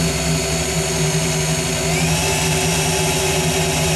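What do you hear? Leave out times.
Cordless drill boring into a washing machine's steel agitator shaft. A few clicks as the bit is set.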